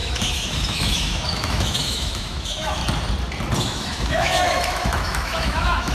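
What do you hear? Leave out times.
Indoor basketball play on a wooden gym floor: the ball bouncing, sneakers squeaking and players calling out to one another.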